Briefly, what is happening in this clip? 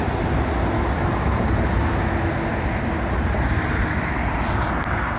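Road traffic on a nearby street: a steady rumble of cars, swelling several times as vehicles go by, with a faint engine hum underneath.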